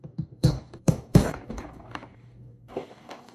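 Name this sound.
folding kayak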